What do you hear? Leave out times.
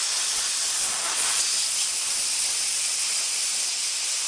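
Arc welding on a rusty steel beam: the arc gives a steady hiss as the bead is laid.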